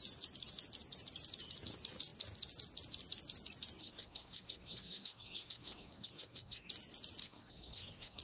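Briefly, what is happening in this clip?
Sparrows chirping in a fast, unbroken stream of high chirps.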